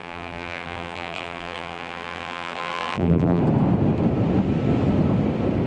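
City street traffic noise, steady at first, then suddenly louder and deeper about three seconds in.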